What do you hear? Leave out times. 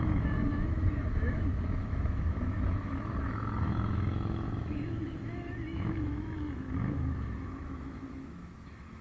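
Ride noise from a motorcycle at road speed: the engine running under a steady low rush of wind and road noise.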